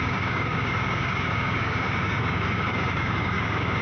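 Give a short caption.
A machine running steadily with a low hum and a high whine.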